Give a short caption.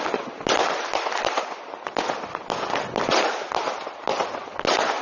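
Firecrackers and fireworks going off in dense, irregular bangs, many overlapping one another.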